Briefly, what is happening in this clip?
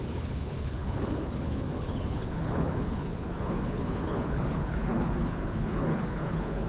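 Wind buffeting the microphone in a low, fluctuating rumble, over a steady rush of falling water from an artificial waterfall.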